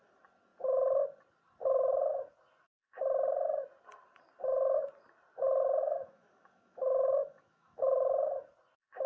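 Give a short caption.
Spotted dove (tekukur) cooing, played as a hunting lure call.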